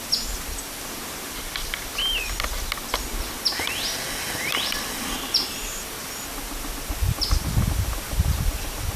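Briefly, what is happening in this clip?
Songbirds calling over and over outdoors.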